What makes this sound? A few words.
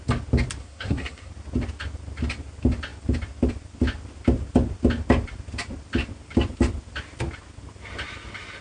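marker pen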